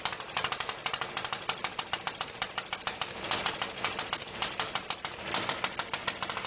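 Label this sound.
model engine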